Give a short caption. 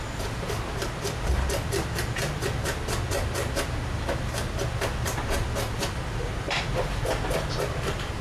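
A kitchen knife mincing garlic on a cutting board in a steady run of quick strokes.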